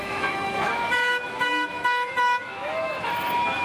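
The Bluesmobile's car horn sounding a run of short honks, starting about a second in and ending around two and a half seconds, over crowd chatter.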